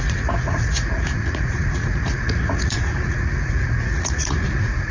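A trading card being slid into a clear plastic sleeve: faint rustling of thin plastic with a few short, sharp crinkles, the loudest about three seconds in and a quick pair about four and a half seconds in. A steady low hum lies underneath.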